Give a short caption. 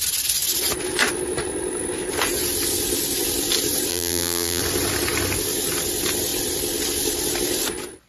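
Hands rubbing and handling the surface of a glued-up wooden bowl blank on a stopped lathe. Long spells of hissing, rustling rubbing are broken by short pauses.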